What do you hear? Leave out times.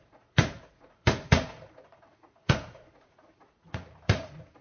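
Boxing gloves punching a leather speed ball mounted on a Kewlus PRO Spring cobra bag: seven sharp hits at an uneven pace, some in quick pairs, with the ball and spring rebounding between blows.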